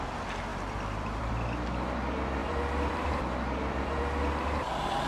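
Road traffic passing close by: a car and then a bus drive past, with a steady low engine hum and tyre noise.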